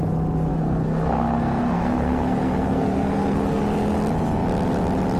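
Stage 2 Harley-Davidson Milwaukee-Eight V-twin motorcycle at highway speed under hard acceleration in a roll-on run. The throttle opens about a second in and the engine pulls hard, its pitch climbing steadily.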